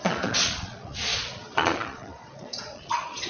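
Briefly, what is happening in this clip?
Black-eyed pea fritter batter (akara) sizzling and crackling in hot frying oil in a frying pan as a spoonful of batter goes in, with a steady hiss and several irregular louder bursts of spatter.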